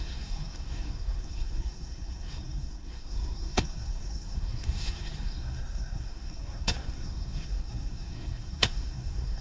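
Knife blade cutting into the stems of a wild eggplant bush: a few sharp clicks several seconds apart, the strongest about three and a half, six and a half and eight and a half seconds in.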